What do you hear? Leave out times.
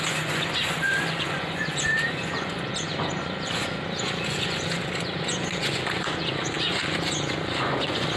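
A steady low hum with scattered knocks and thuds from sacks of produce being shifted and handed down off a pickup truck's bed.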